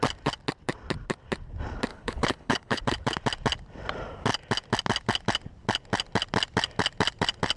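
Airsoft 1911 pistol firing shot after shot, about four to five sharp cracks a second, in four strings broken by brief pauses.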